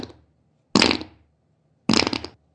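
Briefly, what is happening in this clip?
A string of separate fart sounds. The first two are long and drawn out.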